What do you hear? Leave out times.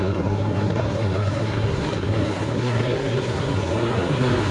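A pack of crate V8 dirt-track modified race cars running laps under green.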